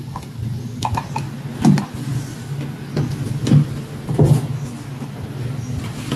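Small hard plastic toy handbag being handled, giving a few short plastic knocks and taps, the loudest about halfway through as it is set down on the table. A low steady hum runs underneath.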